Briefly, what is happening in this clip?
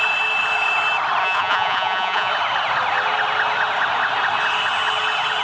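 Deafening din of many police motorcycle and scooter sirens and horns sounding together.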